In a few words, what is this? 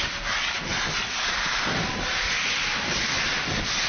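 rubbing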